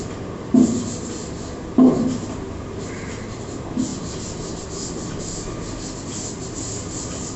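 Three short knocks on a board, then faint scratching of writing or drawing on it.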